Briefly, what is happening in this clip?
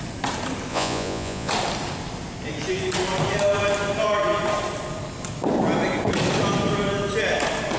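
Softballs being thrown back and forth in a gym: repeated sharp knocks and thuds as balls are caught and hit the wooden floor, ringing in the hall.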